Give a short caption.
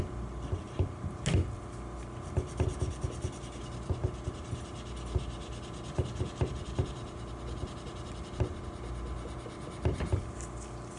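Gloved hands working on an AR-15 lower receiver: scattered light taps and clicks of parts and tools against the receiver and table.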